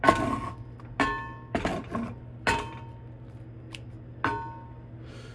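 Spatula knocking against a cast iron skillet while turning a fried egg: about six sharp clanks, each with a brief metallic ring, the last about four and a half seconds in.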